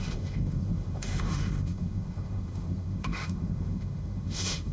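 A steel pot of glass-noodle curry boiling on an induction hob, with a steady low rumble. A few brief scrapes and two sharp clicks, about three and four and a half seconds in, from a utensil against the pot.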